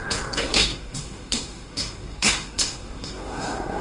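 Oranges landing in the hands as three oranges are juggled: a string of quiet, irregular pats, about two or three a second.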